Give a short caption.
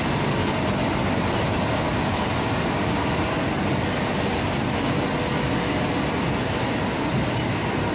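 Steady mechanical din of a running blown-film plastic extrusion line, with its extruder drive, motors and film winder all running, a low hum throughout and a few brief clicks.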